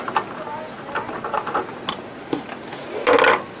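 Scattered faint clicks and taps of hands handling the small metal parts around the needle and presser foot of a Singer 15K treadle sewing machine, with a short louder rustle near the end.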